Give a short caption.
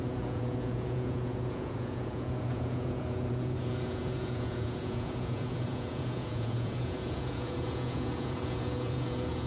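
Steady low diesel hum of a standing passenger express train idling at the platform, with a couple of faint whining tones above it.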